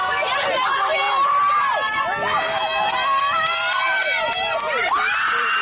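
Spectators shouting and screaming over one another, cheering a rugby player's breakaway run, with one long high scream held from about five seconds in.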